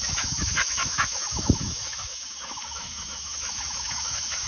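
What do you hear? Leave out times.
Dogs playing on grass.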